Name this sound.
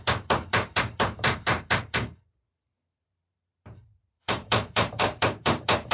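hammer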